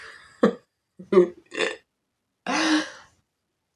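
A woman's short, breathy laughs and exhalations, then one longer voiced exclamation near the end.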